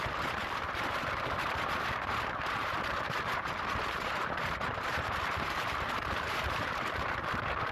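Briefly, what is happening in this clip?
Express train running at speed, heard from an open coach doorway: a steady rush of wheels on rails mixed with wind buffeting the microphone.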